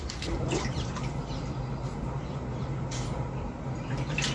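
Hand-milking of a water buffalo: faint jets of milk squirting into a steel pail in uneven strokes, over a steady low hum, with a couple of short bird chirps.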